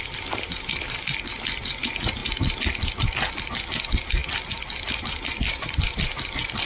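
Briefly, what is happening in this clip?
A dog's paws walking on a gravel track.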